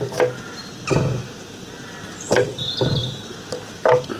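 Kitchen knife cutting an onion on a wooden chopping board: three sharp knocks of the blade on the board, a second or two apart, with softer thuds between them.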